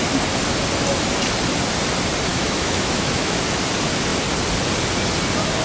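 Steady, even hiss from a body cam's microphone recording through the night, with no distinct sound standing out over it.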